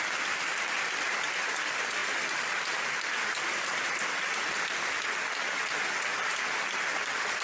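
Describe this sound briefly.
Applause from an audience, many hands clapping steadily.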